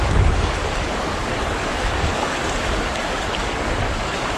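Flowing river water: a steady, even wash of the current.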